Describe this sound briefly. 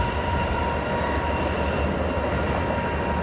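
Freight train cars rolling past on the rails, a steady loud rumble.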